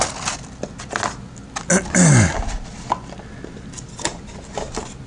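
Wooden cigar boxes being handled: light knocks and taps of wood on wood, with one louder scrape about two seconds in that falls in pitch as a box or drawer slides.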